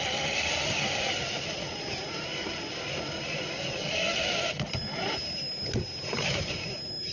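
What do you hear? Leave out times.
Traxxas TRX-4 RC crawler driving over grass, picked up by a camera mounted on the truck: a steady noisy drivetrain sound with an electric motor whine that rises and falls with the throttle.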